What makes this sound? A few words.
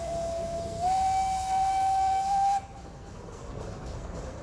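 steam locomotive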